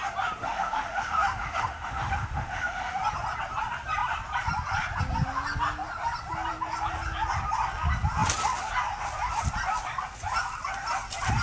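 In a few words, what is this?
birds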